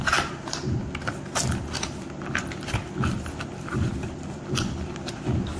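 Handling noise of wired B&O Play Earset 3i earphones and their cable being packed into a leather carrying pouch: an irregular scatter of small clicks, taps and rustles.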